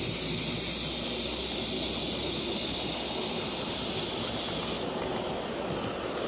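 5-inch gauge model GWR 15xx pannier tank steam locomotive running along the track: a steady rushing hiss and rumble of the engine under way. The high hiss eases about four and a half seconds in.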